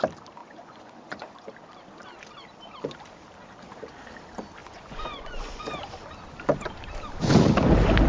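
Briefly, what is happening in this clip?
Sea ambience from a film soundtrack. Faint scattered knocks and creaks come first.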